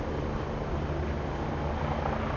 Danube, Budapest, Hungary - (-197) Air Races
Recording of Budapest Air races.
Recorded with Zoom H2n